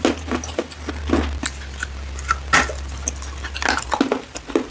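A person biting and chewing soft wet clay close to the microphone: irregular wet crunches and chews, the loudest just under three seconds in and a cluster around four seconds in.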